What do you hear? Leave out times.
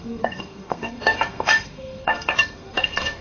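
A wooden spatula scraping and knocking spices off a ceramic plate into a cooking pot.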